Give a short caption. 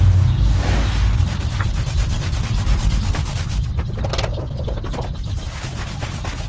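Paint roller on an extension pole being rolled over a wall, a steady rubbing of the paint-loaded roller cover against the surface.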